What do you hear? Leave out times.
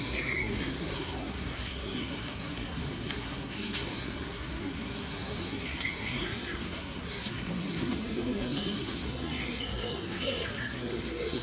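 Small birds chirping now and then over a steady low background rumble.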